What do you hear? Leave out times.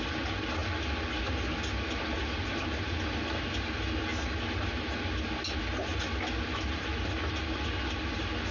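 A steady low mechanical rumble and hum, with a few short clinks and knocks of pots and utensils at the stove.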